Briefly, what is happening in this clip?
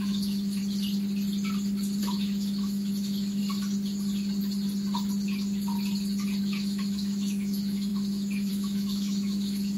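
Steady low electrical hum of an aquarium pump running.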